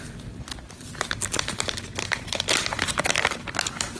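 Plastic bag of soft-plastic trick worms crinkling as hands pull it open: a quick run of sharp crackles starting about a second in, loudest near the middle.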